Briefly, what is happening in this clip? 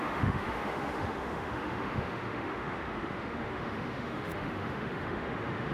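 Airbus A380 on final approach, its four turbofan engines a steady rushing drone that slowly grows louder as the jet comes nearer.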